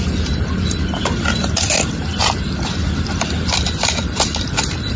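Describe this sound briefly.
Scattered sharp clicks and taps from cooking gear being handled at a pot on a portable butane stove, over a steady low hum.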